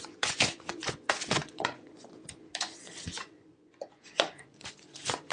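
Tarot cards being handled on a table: an irregular run of crisp clicks and light slides for about three and a half seconds, then a few scattered clicks after a short lull.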